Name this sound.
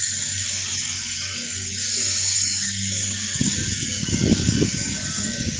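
tattoo machine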